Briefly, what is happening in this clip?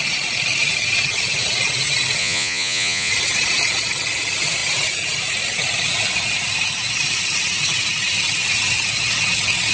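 Quarter-scale coaxial electric model helicopter in flight.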